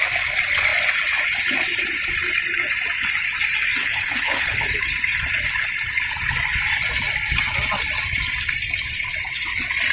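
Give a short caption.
Water pouring steadily from a bucket into the outlet pipe of a diesel-engine irrigation pump, priming the stopped pump before it is started.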